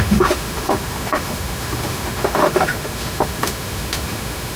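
Light, irregular clicks and ticks, a few every second, the sharpest just over a second in.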